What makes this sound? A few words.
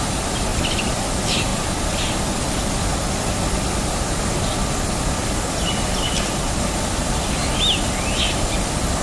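bird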